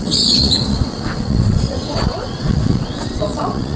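Birds calling, with a short, bright high chirp about half a second in and fainter thin chirps later, over faint voices.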